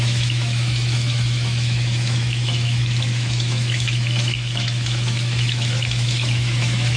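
Kitchen faucet sprayer running over cherries in a plastic clamshell, the water splashing into a stainless steel sink with a steady hiss. A steady low hum runs underneath.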